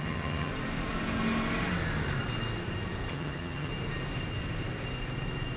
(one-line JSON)
{"title": "Sichuan Road, Shanghai - in the Street", "date": "2013-12-02 11:17:00", "description": "Traffic Sound, Old small streets, Narrow channel, Binaural recordings, Zoom H6+ Soundman OKM II", "latitude": "31.24", "longitude": "121.48", "altitude": "23", "timezone": "Asia/Shanghai"}